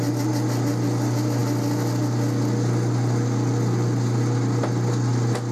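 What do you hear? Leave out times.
Atlas 12-inch commercial lathe running steadily under a heavy facing cut in stainless steel bar, with a strong steady low hum under the cutting noise.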